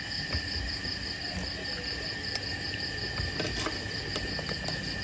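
Insects chirping steadily in the background: a high, evenly pulsing trill alongside a steady high tone, with a few faint clicks.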